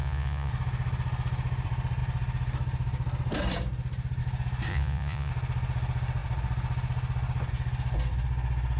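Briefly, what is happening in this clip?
Woodland Mills HM130MAX portable bandsaw mill running, its gas engine steady under load as the band blade saws along a log.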